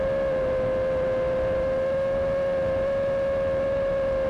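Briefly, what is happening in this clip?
Racing drone's Dragonfly Hurricane 2207 2500 KV brushless motors spinning Kingkong 5040 three-blade props, picked up by the onboard camera as a steady high whine.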